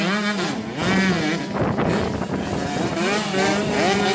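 Several 125cc two-stroke motocross bikes revving through a dirt corner, their engine notes overlapping and rising and falling in pitch as the riders roll off, get back on the throttle and shift.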